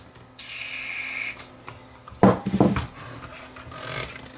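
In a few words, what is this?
aerosol spray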